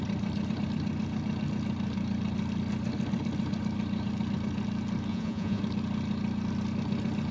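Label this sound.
outboard motor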